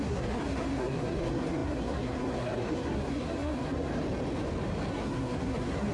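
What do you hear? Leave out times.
A long CSX mixed freight train rolling steadily past, loud and continuous, its steel wheels clicking over the rail joints under a heavy rumble of the cars.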